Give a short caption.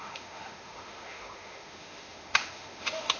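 Airsoft electric guns (AEGs) firing full-auto bursts of rapid shots.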